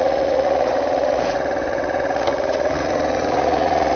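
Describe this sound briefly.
Motorcycle engine running steadily at low road speed, heard from the rider's seat.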